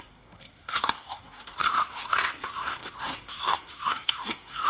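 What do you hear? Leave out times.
Close-up crunching and chewing of ice, a person biting into frozen pieces and grinding them between the teeth.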